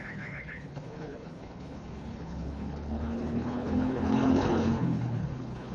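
A vehicle engine passing by off-camera: it grows louder, is loudest about four to five seconds in, then fades.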